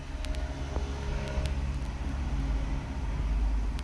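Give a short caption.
Kittens chewing chicken bones.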